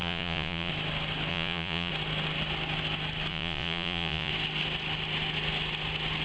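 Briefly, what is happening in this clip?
Homemade bawad113 mud motor (swamp outboard) running steadily under way.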